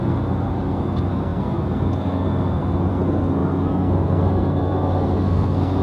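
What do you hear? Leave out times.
Cessna 172S Skyhawk SP's four-cylinder piston engine and propeller droning steadily overhead in level cruise.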